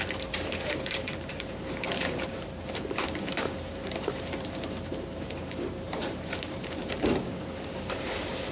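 Clear plastic bag crinkling and rustling in irregular crackles as it is handled, over a faint steady hum.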